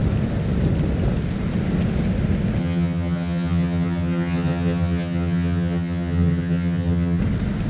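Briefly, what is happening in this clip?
Wind buffeting the microphone: a steady, low rushing noise with no other distinct sound.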